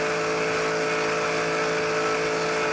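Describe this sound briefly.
RC helicopter's motor and rotor heard from a camera mounted on the helicopter in flight: a steady, constant-pitch whine with rushing air hiss.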